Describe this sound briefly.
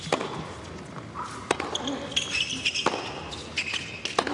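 Tennis rally on a hard court.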